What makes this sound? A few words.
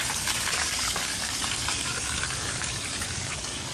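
water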